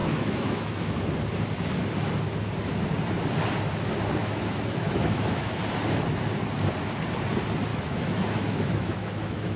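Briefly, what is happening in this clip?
Icebreaker's bow pushing through drift ice: a steady rush of crushing ice and water with irregular knocks as floes strike the hull, over a low steady engine hum. Wind buffets the microphone.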